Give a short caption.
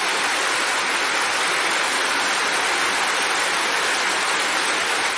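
Steady heavy rain, with water streaming off a roof edge, making an even hiss that does not change.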